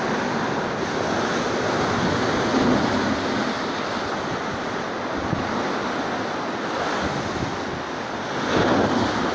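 Steady rushing noise of surf from a stormy sea, with wind buffeting the microphone. There is one brief knock about five and a half seconds in.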